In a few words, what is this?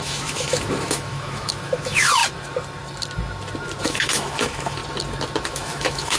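adhesive tape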